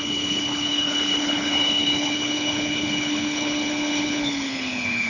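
Protos 500 electric RC helicopter's motor and rotor running with a steady high whine. About four and a half seconds in, the pitch starts to fall as the rotor spools down after landing.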